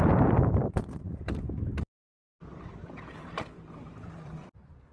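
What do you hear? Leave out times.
Freestyle scooter wheels rolling on tarmac, with sharp clacks of the deck hitting the ground.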